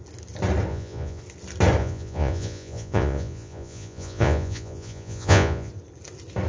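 Bread dough being kneaded by hand in a glass bowl to work butter in: a thump about every second and a quarter, seven in all, as the dough is pushed down into the bowl.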